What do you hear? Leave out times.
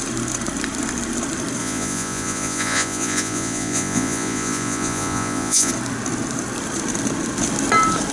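Tiny pot of onion soup simmering with a faint, steady sizzle.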